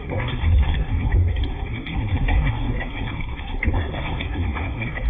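Coconut water pouring in a thin stream into an earthenware mug: a steady trickle of small, irregular splashes, with a low rumble underneath.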